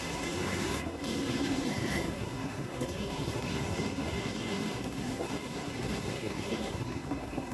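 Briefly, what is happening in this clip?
Dirt bike engine under load.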